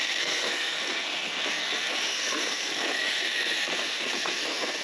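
Traxxas TRX-6 6x6 RC truck's Titan 550 electric motor and geared drivetrain whining steadily as it crawls along in low range.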